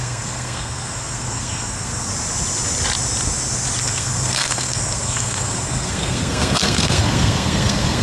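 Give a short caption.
A few brief crinkles of a SunChips chip bag being handled.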